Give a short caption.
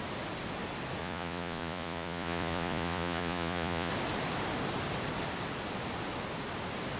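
Steady rush of a tall multi-tiered waterfall pouring down a rock face into a rocky stream bed, a dense, even noise.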